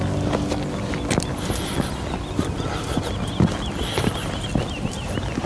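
Footsteps on stony ground: a few scattered, irregular knocks and scuffs over a quiet outdoor background.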